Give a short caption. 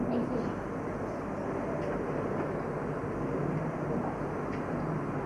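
Classroom hubbub: many students' voices talking over one another, with no single voice clear.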